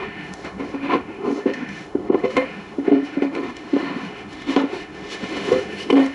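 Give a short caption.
Handling sounds of fingers working a small rubber balloon on a fitting inside a box: scattered light clicks, taps and rubbing.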